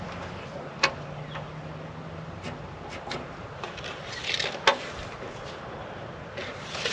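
Scattered light clicks and short scratchy rubs from hand work on lumber: a tape measure and pencil marking stud positions on 2x4 wall plates.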